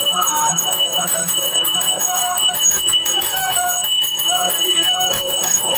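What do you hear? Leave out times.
A hand-held puja bell rung rapidly and continuously, its steady high ringing over a chanting voice.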